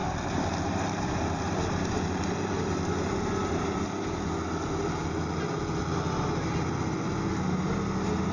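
Same Iron 130 tractor's diesel engine running steadily under load, pulling a two-furrow plough through the soil.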